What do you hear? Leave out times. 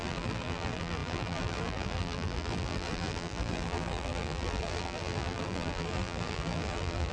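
Jet airliner engines at takeoff power as it rolls and lifts off, mixed with the steady noise of cars passing close by on the road.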